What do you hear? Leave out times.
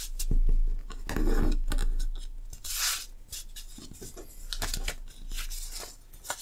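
A sheet of grid paper being folded and creased by hand on a cutting mat: irregular rustles and crisp swipes as fingers press and run along the folds.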